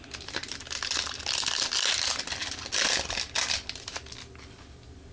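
Hockey card pack wrapper crinkling as it is handled and torn open, with two sharper rips near the middle.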